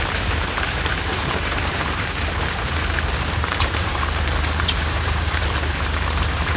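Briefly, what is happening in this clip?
Steady rain falling, with a few sharp ticks and a steady low hum underneath.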